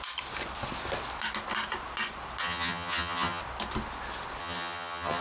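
Steel hand tools clinking: a socket and its bar knocked and fitted onto the clutch centre nut of an Aprilia Caponord ETV 1000 engine, a dozen or so sharp metallic clicks at uneven intervals.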